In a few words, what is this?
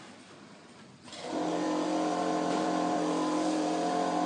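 machine motor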